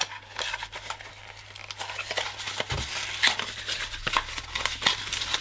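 Cardboard packaging inserts being handled and pulled out of a cardboard box: a run of short scrapes, rubs and light knocks of cardboard on cardboard.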